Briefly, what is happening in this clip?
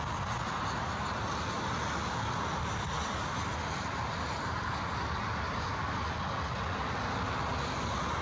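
Airbus A320neo's CFM LEAP-1A turbofan engines at takeoff thrust, a steady rush of jet noise as the airliner rolls down the runway and climbs away.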